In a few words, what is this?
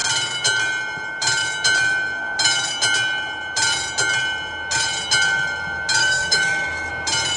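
crossing bell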